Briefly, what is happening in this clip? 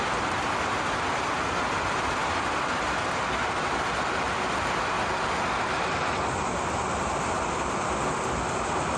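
Steady rain falling on trees and foliage, an even dense hiss.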